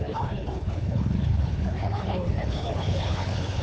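Busy market ambience: indistinct voices talking in the background over a steady low rumble.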